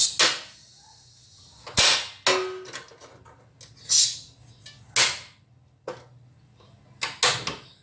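About nine sharp knocks and clanks at irregular intervals, one with a brief ringing tone a little under two and a half seconds in.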